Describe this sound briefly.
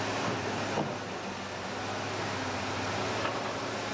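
Heavy diesel engines of a Liebherr R962 Litronic crawler excavator and Mercedes dump trucks running, a steady engine drone that shifts abruptly several times.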